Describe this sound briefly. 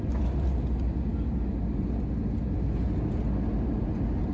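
Cabin noise of an Airbus A321neo through its landing: a steady rush just above the runway.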